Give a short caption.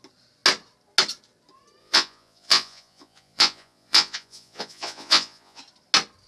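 Wooden mallet striking a chisel handle, the blade cutting into a block of wood.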